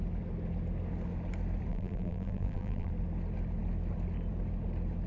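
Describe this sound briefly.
Boat's outboard motor running steadily, a low hum with wind and water noise over it.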